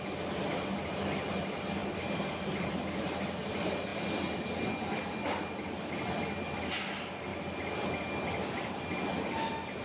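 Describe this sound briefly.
Steady, loud industrial noise of a foundry floor: a dense mechanical rumble with a high, steady whine that fades out and comes back.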